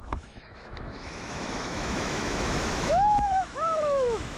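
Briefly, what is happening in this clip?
Whitewater rapids rushing loudly around a kayak, with water splashing over the boat-mounted camera.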